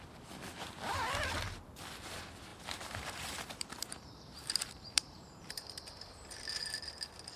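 Zip on a tent stuff sack being pulled open, loudest about a second in, followed by the sack's fabric rustling and small clicks as hands rummage inside it.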